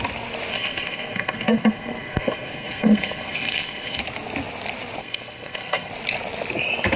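Wooden hive box being handled and set down in the undergrowth: a few sharp knocks and clunks between about one and a half and three seconds in, over a faint steady high background hiss.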